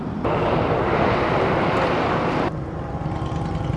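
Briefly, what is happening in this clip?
Outdoor road traffic: vehicles running past over a steady rushing noise.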